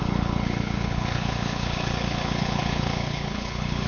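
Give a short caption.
A small engine running steadily, with water spraying from a hose onto a fishing net.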